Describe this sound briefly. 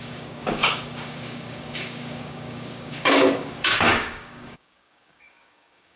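Interior door being handled over a steady low room hum.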